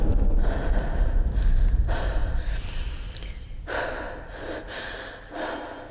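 A woman breathing heavily in gasps, roughly one breath a second, the breaths growing quieter as she catches her breath. A low rumble underneath fades out about halfway through.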